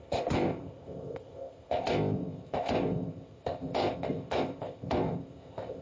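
Paintball fire in a small plywood bunker: about a dozen sharp pops, mostly in quick pairs about a second apart, each ringing briefly off the wooden walls.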